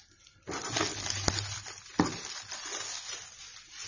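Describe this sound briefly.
Clear plastic shrink-wrap being torn and peeled off a cardboard box, crinkling and rustling in irregular bursts as the box is handled.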